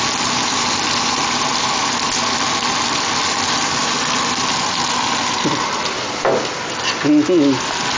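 Shrimp frying in oil in a small pan, a steady sizzle, with a few short louder sounds near the end.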